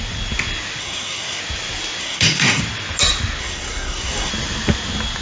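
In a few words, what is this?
handling noise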